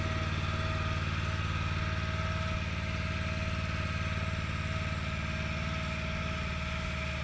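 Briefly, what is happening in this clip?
Petrol pressure washer's engine running steadily at low revs for a gentle rinse, with the hiss of the water jet spraying onto stone paving.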